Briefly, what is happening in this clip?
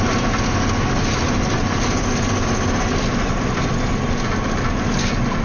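Tata 3118 truck's diesel engine running steadily under way, with road and cab noise as heard from inside the cab. A constant low hum with no change in pace.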